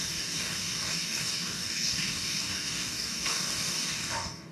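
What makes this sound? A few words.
water tap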